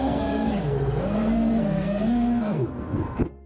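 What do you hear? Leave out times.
Five-inch FPV racing quadcopter's T-Motor 2400kv brushless motors and props whining, the pitch rising and falling as the throttle is worked.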